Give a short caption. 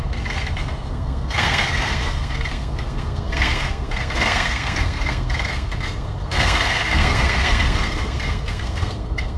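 Inside a moving Alexander Dennis Enviro500 MMC double-decker bus: the Cummins L9 diesel engine drones steadily under road and tyre noise, and the bus's interior fittings rattle and tick quickly as it travels along and down an expressway ramp.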